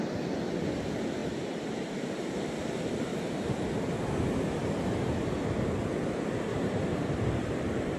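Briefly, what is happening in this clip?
Surf breaking and washing up a sandy beach in a steady rush, with wind on the microphone.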